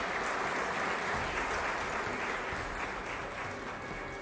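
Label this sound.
applause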